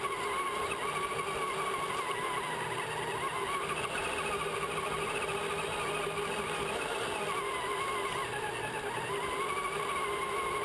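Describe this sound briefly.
Radio-controlled truck driving over dirt and gravel, heard from on board: the electric motor and gears whine, the pitch rising and falling as the throttle and speed change, over steady tyre and chassis rumble.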